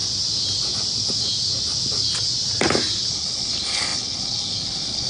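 Steady high-pitched trilling of crickets, with a few faint ticks and one sharp tap a little under three seconds in, as multimeter probes are handled on the terminals of a transmission solenoid pack.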